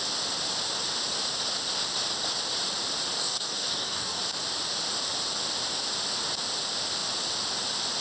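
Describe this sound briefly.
Upper-sideband audio from a software-defined radio receiver tuned to the MRC-100 satellite's 436.7 MHz downlink.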